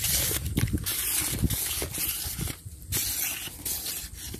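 Close rustling and handling noise with scattered knocks, one sharp knock about one and a half seconds in, as a fishing rod is handled with clothing brushing close to the microphone.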